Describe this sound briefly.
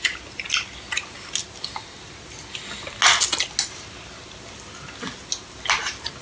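People chewing food at a table, with scattered sharp clinks of metal spoons against ceramic bowls.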